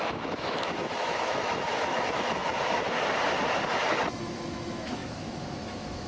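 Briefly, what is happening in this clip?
Train running on the rails, heard from on board: a steady loud rumble of wheels and carriage.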